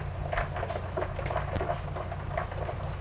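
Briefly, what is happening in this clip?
Light kitchen clatter, scattered small clicks and knocks, over a steady low hum.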